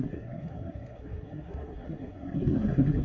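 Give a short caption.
Scuba regulator breathing underwater.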